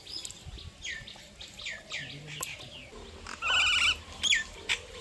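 Birds calling: a run of quick downward-slurred whistles, a short warbling trill a little past the middle, and two sharp falling calls near the end.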